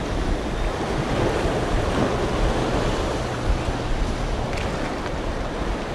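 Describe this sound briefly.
Sea water washing and lapping, with wind gusting on the microphone.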